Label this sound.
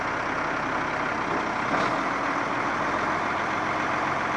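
truck engine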